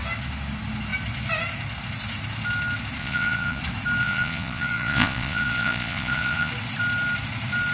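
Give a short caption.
Garbage truck engine running while its automated arm lifts and empties a wheeled trash cart, with scattered knocks and clanks from the arm and cart.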